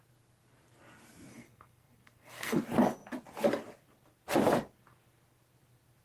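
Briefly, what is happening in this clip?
Hard plastic case of a drum brake tool kit being handled and turned over, giving short knocks and clatters in a few separate bursts with quiet between.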